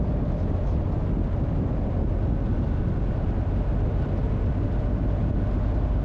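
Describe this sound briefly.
Motorcycle riding along at speed.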